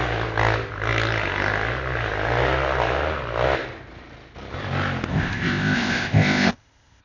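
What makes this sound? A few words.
dirt bike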